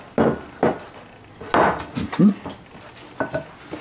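Sharp knocks and clatter of a ceramic mixing bowl and a water carafe on a kitchen countertop while dough is worked by hand in the bowl. Three louder knocks come in the first two seconds, then lighter taps.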